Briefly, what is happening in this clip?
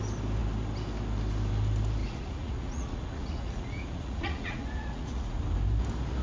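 Domestic cat vocalizing at a puppy that is pestering it, a sign the cat is getting annoyed.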